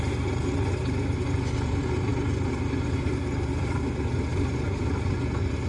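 Engine of a tracked rice-hauling farm cart idling with a steady, even hum.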